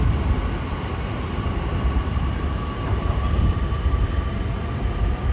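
Nishitetsu 6000 series electric commuter train pulling away down the track: a low rumble of wheels and running gear, easing a little as it recedes. About a second in, a steady thin whine joins it.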